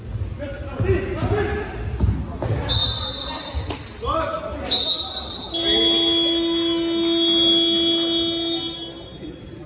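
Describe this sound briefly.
A basketball being dribbled and bouncing on a sports-hall floor, with running footsteps and players calling out, all echoing in a large hall.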